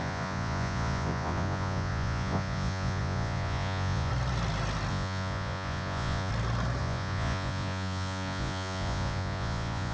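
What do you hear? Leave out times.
John Deere 670CH motor grader's diesel engine running as the machine works the ground, growing louder as it comes closer.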